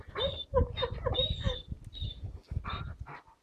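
German Shepherd giving a quick run of short, high whines about half a second in, over the rumble of the phone being handled.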